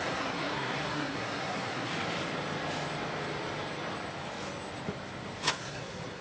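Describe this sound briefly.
Steady running hum and rush of a stationary Frecciarossa 1000 high-speed train at the platform, slowly growing quieter as the recording moves aboard into the door vestibule.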